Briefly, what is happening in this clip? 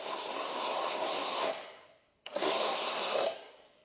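Cordless power driver running bolts down into a motorcycle battery tray in three short runs, the last one the shortest.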